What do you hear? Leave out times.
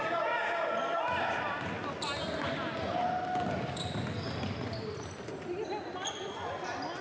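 Basketball game in a gym: a ball bouncing on the hardwood floor with sharp knocks, amid shouting voices from players and spectators, all echoing in a large hall.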